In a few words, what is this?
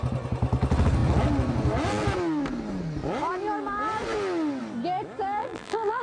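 motorcycle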